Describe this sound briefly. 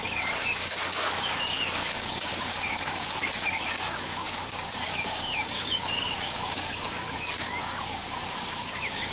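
Outdoor bush ambience.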